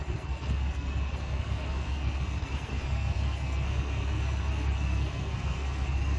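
Fishing boat's engine running steadily, a constant low hum with no change in speed.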